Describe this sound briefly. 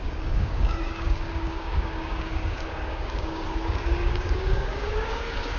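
Jet airliner's turbofan engines spooling up to takeoff power.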